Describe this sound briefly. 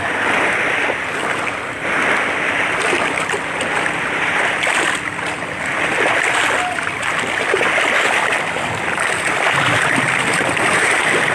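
Waves washing against the shore, a steady rushing noise that swells and eases, with a few faint knocks.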